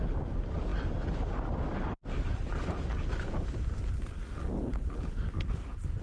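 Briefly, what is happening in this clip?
Wind buffeting the microphone of a moving skier, over the hiss and scrape of skis running on thin, tracked snow.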